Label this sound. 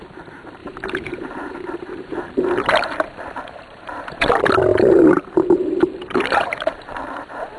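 bubbles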